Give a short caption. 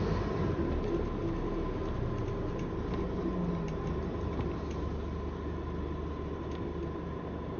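Scania N230UD double-decker bus heard from inside, its diesel engine running under a low road rumble with a steady whine.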